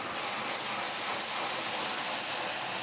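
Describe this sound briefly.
Kitchen tap running steadily into a sink while dishes are washed by hand, with scattered light clinks of crockery.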